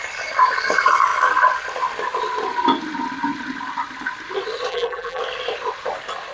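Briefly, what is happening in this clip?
Raw chicken sizzling and spattering in hot oil in an aluminium pot, loud because the meat is wet.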